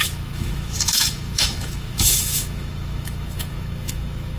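Hands handling paper planner pages and stickers: two sharp clicks about a second and one and a half seconds in, then a short paper rustle, and after that only faint light ticks.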